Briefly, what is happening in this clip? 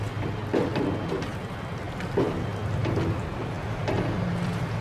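Silicone spatula stirring thick tomato risotto in a nonstick frying pan.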